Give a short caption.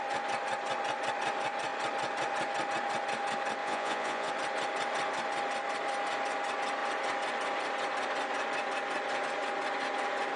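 Milling machine face-milling (decking) the cast-iron deck of a Willys L-134 engine block flat: a loud, steady, rapid clatter of the cutter's teeth over a steady hum.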